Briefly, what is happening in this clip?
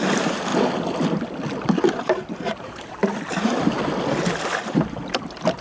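Canoe paddle strokes splashing irregularly, with water sloshing and rushing along the hull, as a canoe is worked through shallow, rocky swift water.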